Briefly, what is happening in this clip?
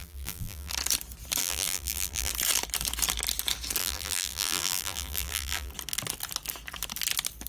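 Foil wrapper of an Upper Deck hockey card pack crinkling and tearing as it is worked open by hand.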